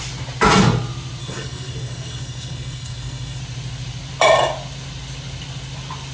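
Two loud metallic clanks about four seconds apart, each ringing briefly, as opened food cans are knocked against the sink and colander while being emptied out. A steady low hum runs underneath.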